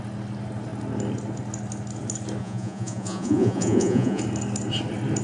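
Pen nib scratching and ticking on sketchbook paper in quick short hatching strokes, over a steady low electrical hum. A brief low sound near three and a half seconds in is the loudest moment.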